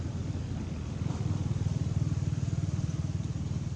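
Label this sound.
engine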